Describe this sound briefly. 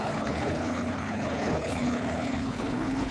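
Tractor engines revving and running hard under load in a string of short cut-together clips.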